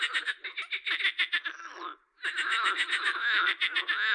Lavours, France - printemps dans le Bugey
10/05/1998 vers 22H00 Marais de Lavours
Tascam DAP-1 Micro Télingua, Samplitude 5.1